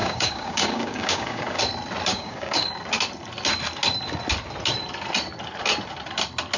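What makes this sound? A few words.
spinning top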